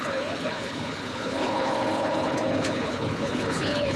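A diesel locomotive's horn, up ahead at the front of the train, sounds once: a steady chord lasting about a second and a half, a little after the start, over the steady noise of the moving train.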